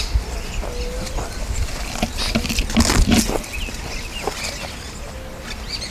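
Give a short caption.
Footsteps on a rocky hiking trail: scattered crunches and scrapes of shoes on stones.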